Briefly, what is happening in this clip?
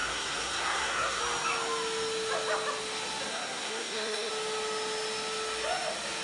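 Canister vacuum cleaner running with a steady whining hum and rushing air hiss through its hose.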